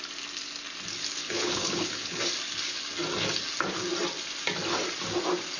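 Chunks of onion, tomato and garlic with whole spices sizzling in oil in a nonstick frying pan. From about a second in, a wooden spoon stirs and scrapes them around the pan in repeated strokes.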